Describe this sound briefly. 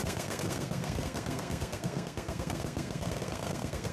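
Many machine guns firing at once along a range firing line: continuous, overlapping automatic fire with no pause.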